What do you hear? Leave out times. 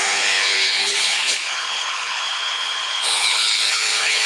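Angle grinder with a thin cutting disc cutting notches into an aluminum composite panel, a steady grinding whine whose pitch sags and recovers as the disc bites in several passes.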